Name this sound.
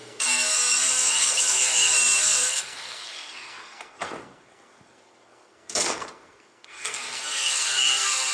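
angle grinder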